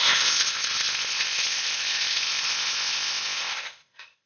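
Milwaukee 3/4-inch impact wrench hammering a nut down onto a bolt held in a vise until it jams fully tight. It is a loud, rapid hammer-blow rattle for nearly four seconds, then stops suddenly.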